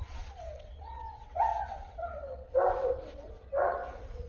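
A dog whining, a few high whines that fall in pitch, then two short yelping barks about three and four seconds in.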